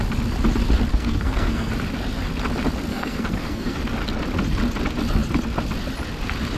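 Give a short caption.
Mountain bike riding fast down a dirt trail: wind rushing over the microphone and tyres rolling on the dirt, with the bike rattling and knocking over bumps throughout.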